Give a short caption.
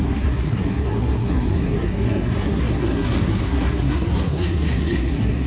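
Freight cars of a mixed freight train rolling past at trackside: a steady rumble of steel wheels on rail, with the clack of wheels over rail joints.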